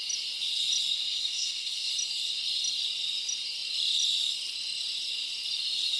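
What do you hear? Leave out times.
Steady chorus of insects trilling high in pitch, continuous and unbroken.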